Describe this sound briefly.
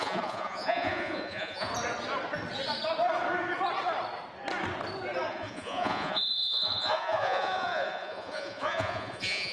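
Basketball game sounds in an echoing gym: players' shouts and calls over the thud of a basketball being dribbled on a hardwood floor.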